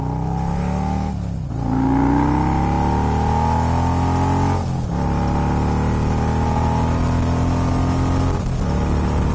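Harley-Davidson Road Glide's V-twin engine pulling hard under acceleration. The note climbs and drops three times as it shifts up, about one and a half, four and a half and eight and a half seconds in, with wind rushing over the action camera's microphone.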